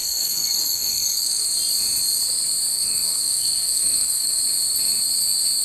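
Cicadas buzzing in a loud, steady, high-pitched drone that shifts slightly higher about a second in.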